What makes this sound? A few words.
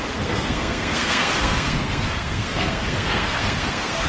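wind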